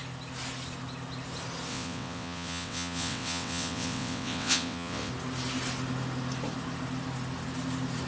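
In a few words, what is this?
abrasive cloth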